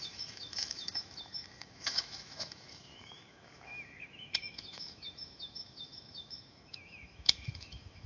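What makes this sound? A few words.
loppers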